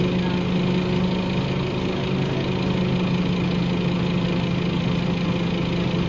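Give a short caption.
Scania OmniCity bus engine idling steadily, heard from inside the passenger saloon as an even, unchanging hum.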